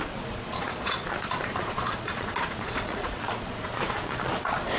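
Pet rats scrabbling at a wooden treat-puzzle block toy, working at its blocks: light, irregular clicks and taps, several a second.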